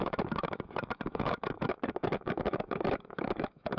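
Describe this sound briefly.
Dense crackling, rustling and knocking handling noise from an action camera strapped to a puppy's harness, as the mount and harness rub and jolt against the camera while the dog moves.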